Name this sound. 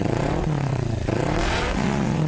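motorcycle engine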